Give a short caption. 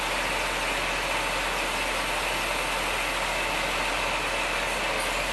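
Scania R420 timber truck's diesel engine running steadily under crane work, driving the hydraulic log crane as it swings a log onto the trailer.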